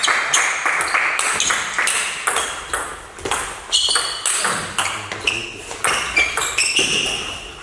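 A table tennis rally: the plastic ball clicking sharply off the players' rubber bats and bouncing on the table, hit after hit in quick alternation.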